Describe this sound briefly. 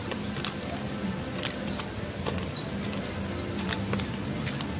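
An Inca dove pecking seed in a plastic tub: faint, sharp, irregular taps of its beak on seed and plastic, over near silence. A few faint short high chirps come in now and then.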